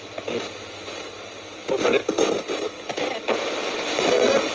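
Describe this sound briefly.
Ghost box: a radio sweeping through stations, a steady hiss of static broken by short choppy bursts of broadcast fragments.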